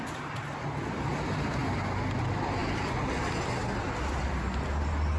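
Street traffic: a motor vehicle passing, its noise building over the first couple of seconds, with a low engine hum strongest near the end.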